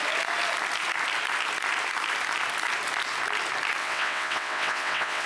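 Crowd applauding steadily: many hands clapping at once.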